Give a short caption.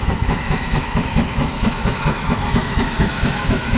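Ex-GWR 0-6-2T steam tank engine No. 5637 drawing its coaches into the station, its sound building steadily louder with a fast regular beat and a rising hiss.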